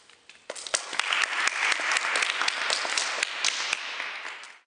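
Audience applauding, many hands clapping at once. A few scattered claps come first, then the applause fills in about a second in, and it cuts off abruptly near the end.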